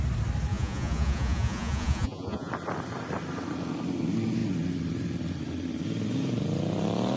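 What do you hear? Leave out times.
Motorcycle engines running on the road, in a run of short clips that cut abruptly from one to the next.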